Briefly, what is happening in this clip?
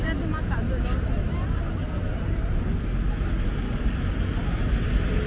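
Busy city street ambience: a steady rumble of passing road traffic with passers-by talking.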